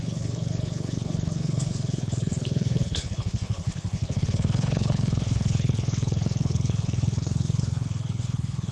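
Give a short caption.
A motor vehicle's engine running close by, a low pulsing rumble.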